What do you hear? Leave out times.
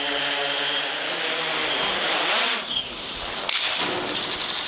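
DJI S1000 octocopter's eight electric motors and propellers spinning up and lifting off.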